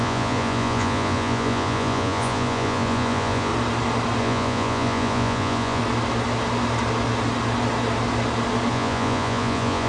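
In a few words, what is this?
electrical hum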